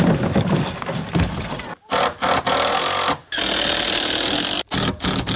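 Cordless impact driver driving screws into the plywood deck edge of a raft, in several runs of about a second each from about two seconds in, each stopping abruptly with short pauses between.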